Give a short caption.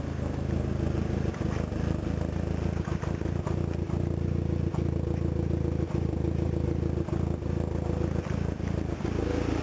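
Turbocharged car engine running loud.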